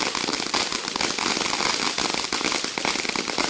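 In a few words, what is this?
firework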